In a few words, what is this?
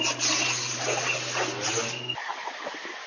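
paint sprayer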